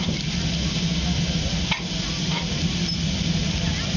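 Steam engine running with a steady hiss of steam over a low hum, broken by two sharp clicks, one about one and a half seconds in and one near the end.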